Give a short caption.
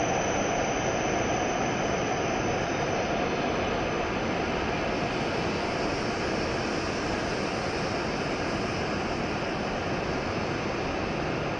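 W7 series Shinkansen train pulling into the station and slowing to a stop.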